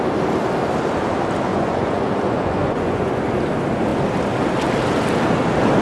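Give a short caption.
Waterfall.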